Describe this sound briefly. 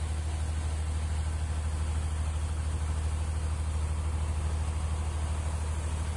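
Large band sawmill running steadily, its drive giving a loud, constant low hum.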